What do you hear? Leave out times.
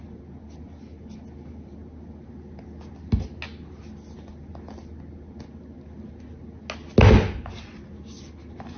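Aluminium-bodied iPad Air tablet handled on a tabletop: a few dull knocks as it is set down and turned over.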